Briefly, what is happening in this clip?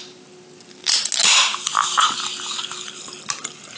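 A few sharp clicks and taps.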